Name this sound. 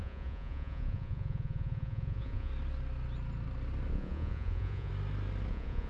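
motorcycle engine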